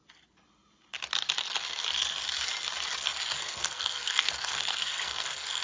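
Hand-cranked stainless steel conical burr coffee grinder with a ceramic burr grinding whole roasted coffee beans: a continuous crunching crackle of many fine clicks that starts about a second in.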